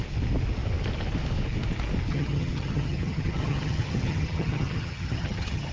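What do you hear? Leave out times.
Wind buffeting the microphone over mountain bike tyres rolling on a dirt flow trail.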